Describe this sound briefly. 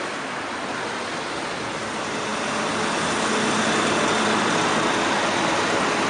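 Road traffic: cars passing on the street, their tyre and engine noise swelling and fading several times.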